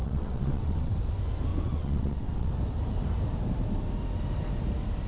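Steady low rumble of wind buffeting the microphone while on the move, mixed with vehicle running noise.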